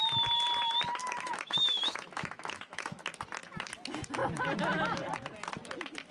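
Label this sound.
applause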